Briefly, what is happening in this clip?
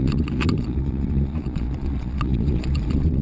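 Riding a mountain bike down a rough forest trail: steady wind buffeting and rumble on the microphone, with scattered clicks and knocks as the bike goes over bumps.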